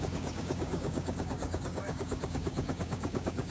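Helicopter running close by, its rotor blades beating in rapid, even pulses over a steady low engine hum.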